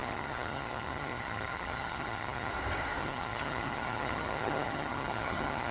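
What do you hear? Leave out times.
Electric train running at speed, heard from inside the passenger car.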